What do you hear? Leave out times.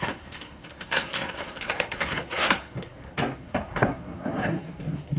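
A bag of stuffing mix being worked open by hand, its material crinkling and rustling in irregular sharp crackles.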